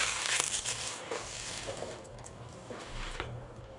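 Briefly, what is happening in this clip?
Trading card box packaging and pack wrappers being torn open and crinkled by hand, in irregular bursts of rustling and tearing with short clicks between.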